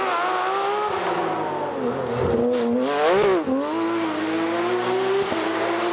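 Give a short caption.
Porsche 911 GT3 rally car's flat-six engine at high revs as the car goes by at speed.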